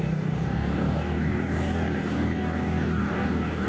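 Motorcycle engine running steadily under way, heard from on the bike.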